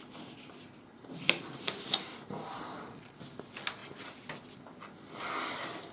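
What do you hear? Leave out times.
A sheet of plain 80 g/m² office paper being folded and creased by hand, faintly. Soft rustling and scraping, broken by scattered short sharp clicks and crackles as the fingers press the folds flat.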